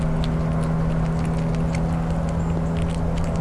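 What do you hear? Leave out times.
Steady low mechanical hum at several fixed pitches, with a grey squirrel's teeth making rapid small clicks as it gnaws and cracks peanuts.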